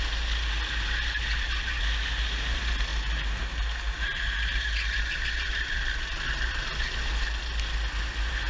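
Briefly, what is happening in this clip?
Racing kart engine running hard at high revs, heard onboard, its pitch shifting up and down as the kart goes through corners and straights, over a heavy constant low rumble of wind and vibration on the microphone.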